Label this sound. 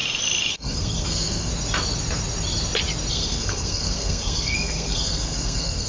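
cricket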